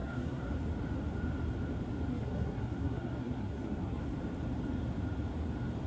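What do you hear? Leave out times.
A steady low rumble of vehicle noise with a faint, constant high whine over it.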